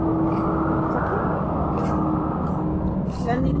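Steady road-traffic noise with a faint steady hum. A woman's voice comes back near the end.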